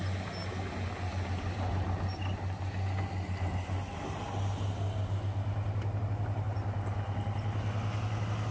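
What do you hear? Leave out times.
Heavy diesel engine of an earthmoving machine running steadily at a low, even pitch.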